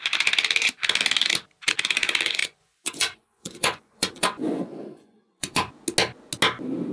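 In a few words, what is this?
magnet balls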